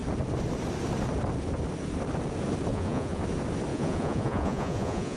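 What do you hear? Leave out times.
Steady rushing wind noise on the microphone mixed with the churning white-water wake and deep engine rumble of a water-jet fast supply vessel running at high speed, powered by four MTU 16V4000 diesels driving Hamilton water jets.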